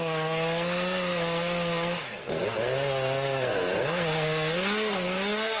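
Two-stroke gas chainsaw running at high speed while cutting into a pine trunk during the felling cut. Its pitch sags twice, a little after two seconds and again around four seconds, and comes back up each time.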